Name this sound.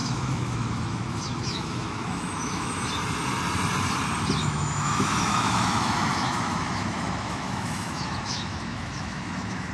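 car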